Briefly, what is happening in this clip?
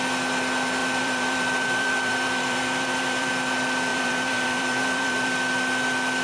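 A bee vacuum switched on after a few handling knocks.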